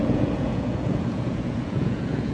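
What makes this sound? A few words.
vehicle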